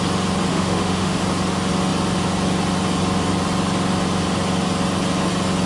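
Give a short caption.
Cessna 150's four-cylinder Continental O-200 engine and propeller running steadily in cruise flight, a constant drone heard inside the cabin.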